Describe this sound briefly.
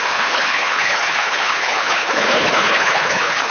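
Studio audience applauding: steady, dense clapping.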